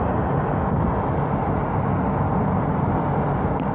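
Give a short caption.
Steady low rumble of road and engine noise from a moving car, with a few faint ticks.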